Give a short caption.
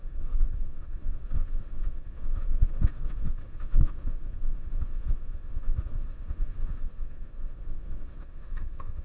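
Mountain bike riding over rough trail, with many short knocks and rattles from the bike over bumps and wind buffeting the microphone.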